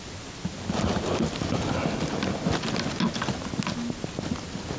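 Rustling and irregular light clicks and knocks of a person shifting on dry ground and brush. The sound begins about a second in, and the sharpest knock comes about three seconds in.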